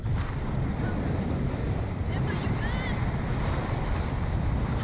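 Wind buffeting the microphone of a camera mounted on a Slingshot reverse-bungee ride capsule as it swings through the air: a steady, rumbling rush.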